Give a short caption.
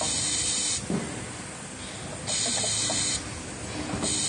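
Pneumatic pad printing machine cycling automatically.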